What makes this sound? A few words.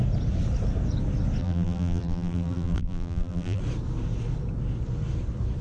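vehicle engine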